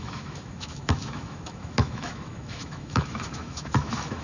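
Basketball dribbled on a hard court: five sharp bounces, about one a second.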